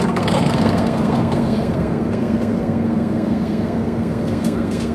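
Inside a DUEWAG B80D Stadtbahn car: a thump right at the start as the sliding doors shut, then the steady hum and rumble of the car, with one constant low tone.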